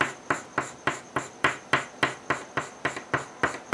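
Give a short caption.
Colouring on paper.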